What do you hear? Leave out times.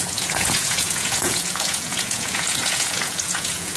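Hot oil sizzling and crackling around deep-fried chicken.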